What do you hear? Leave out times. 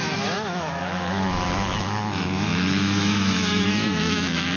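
Motocross dirt bikes racing on the track, their engines revving up and down as the riders work the throttle and shift, with several engine notes overlapping.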